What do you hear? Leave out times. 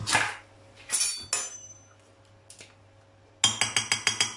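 A metal fork clinking rapidly against a glass mixing bowl.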